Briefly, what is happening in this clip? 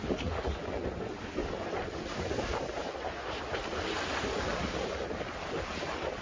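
Strong wind buffeting the microphone over the rush and splash of big waves around a small boat on a rough sea. The noise is dense and continuous, with a rumbling low end.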